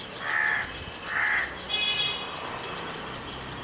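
A crow cawing twice, about a second apart, followed by a higher call about two seconds in, over a faint steady outdoor background.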